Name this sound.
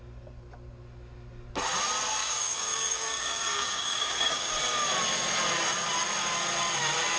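circular saw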